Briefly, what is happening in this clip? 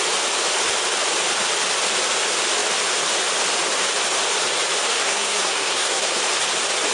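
Steady rush of a fast mountain stream.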